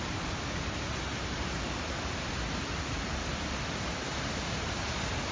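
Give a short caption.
Steady rush of the Palovit waterfall, water falling and churning over rocks.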